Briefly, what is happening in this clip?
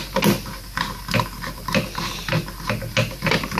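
Plastic body of an M24 gel blaster being handled on a wooden workbench: a run of irregular clicks and light knocks.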